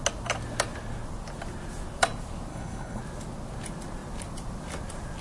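Irregular light clicks and ticks of hand tools and brake parts being handled, with the loudest single click about two seconds in, over a low steady background hum.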